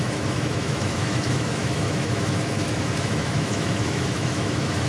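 Chicken pieces frying in oil in a nonstick pan: a steady sizzle over a continuous low hum.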